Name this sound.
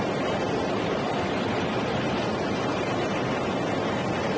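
floodwater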